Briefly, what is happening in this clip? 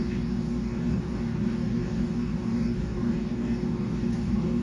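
A steady low mechanical hum with a constant tone, with four faint light ticks spread through it.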